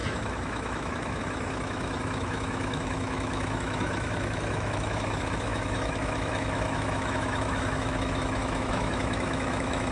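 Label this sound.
diesel engine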